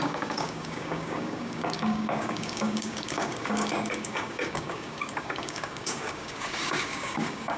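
A hand-cranked plastic toy sushi rice machine turning: its plastic gear wheels and crank click and tick irregularly as they work the rice through.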